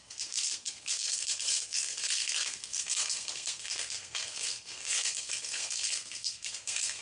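A trading card pack's wrapper being torn open and crinkled by hand, an irregular run of crackles and rustles, loudest about two and a half seconds in and again near six.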